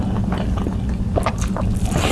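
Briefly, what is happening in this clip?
Close-miked chewing and mouth clicks of a person eating khichuri and chicken curry by hand.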